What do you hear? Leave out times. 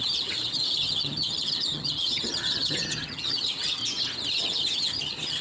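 A flock of two-week-old domestic chicks peeping constantly, many high, short chirps overlapping one another.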